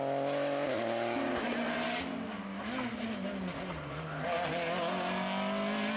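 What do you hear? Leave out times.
Rally cars driven hard past the roadside one after another, engines revving high and dropping through gear changes and braking.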